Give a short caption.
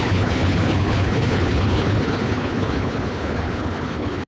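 Freight train of four-axle tank wagons rolling past close by.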